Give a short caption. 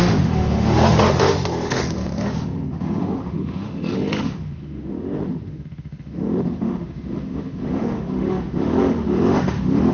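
Can-Am Renegade ATV's V-twin engine revving up and down over and over as the quad is driven through deep water, with the tyres churning and splashing.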